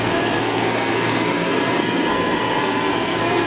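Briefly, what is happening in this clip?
Cabin noise of a small single-engine propeller plane in flight: a loud, steady drone of engine and propeller.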